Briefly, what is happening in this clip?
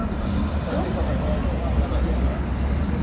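Street noise: a steady low rumble with indistinct voices of people talking.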